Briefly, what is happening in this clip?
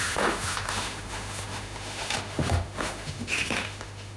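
Plastic packaging of a diamond-painting kit being handled.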